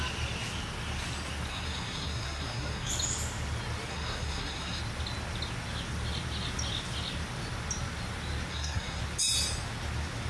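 Small birds chirping in short, scattered calls, a run of them in the middle, over a steady low rumble. A single brief sharp click about nine and a half seconds in.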